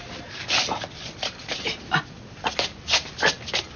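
A young man's series of short strained breaths and small pained grunts and whimpers as he struggles to move on an injured body.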